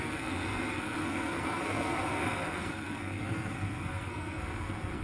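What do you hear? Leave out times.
Steady wind rushing over a helmet-mounted camera's microphone while flying under an open parachute canopy, swelling and easing a little as the canopy moves.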